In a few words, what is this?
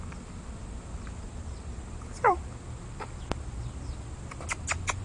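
puppy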